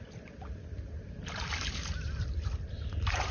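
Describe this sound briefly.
Water splashing and sloshing in three short bursts.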